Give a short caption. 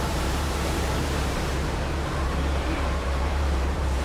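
Passenger ferry under way: its engines give a steady low drone under the rushing of the churned wake and wind.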